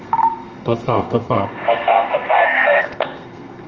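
A single short beep as the push-to-talk button in the Zello app is pressed, followed by a man's voice saying 'test, test' in Thai.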